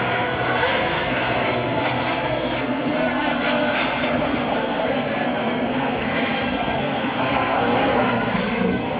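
Eurocopter EC135 air-ambulance helicopter flying past: steady rotor and turbine engine noise, growing a little fainter near the end as it moves away.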